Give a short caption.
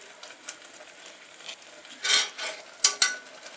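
Steel ladle stirring thick urad dal and palm-jaggery porridge in a stainless steel pressure cooker pot, clinking and scraping against the metal.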